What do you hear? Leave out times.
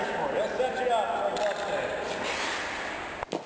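Indistinct voices of people talking in a large, empty ice arena.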